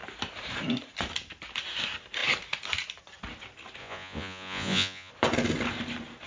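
Cardboard shipping box being cut and torn open with a knife: irregular scraping, tearing and crinkling of cardboard and packing tape.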